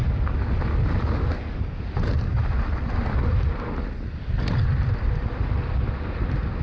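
Wind buffeting the microphone and tyres rumbling over a dirt singletrack as a mountain bike rides fast downhill, with a couple of sharp rattles from bumps about two and a half and five seconds in.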